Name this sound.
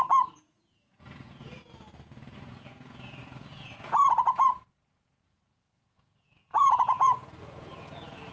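zebra dove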